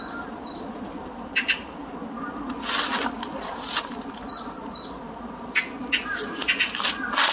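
Footsteps crunching through dry fallen leaves, loudest near the end, while a small bird gives two short runs of high chirps, three notes near the start and four around the middle.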